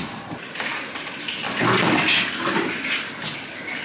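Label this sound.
fabric rustling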